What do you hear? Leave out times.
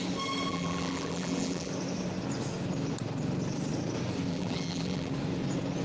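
Outdoor background.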